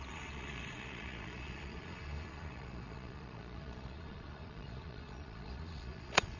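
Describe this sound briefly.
A 5-iron striking a golf ball.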